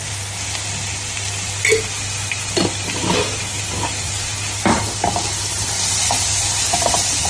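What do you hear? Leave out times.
Chopped onions, green chillies and curry leaves sizzling in coconut oil in a nonstick pan.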